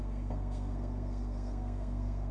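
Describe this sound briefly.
A steady low hum from a motor or electrical appliance, with occasional light plastic crinkles and clicks as a small wrapper and a plastic bottle are handled.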